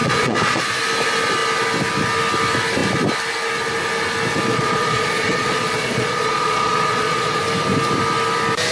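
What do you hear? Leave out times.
Large band sawmill sawing through a giant log.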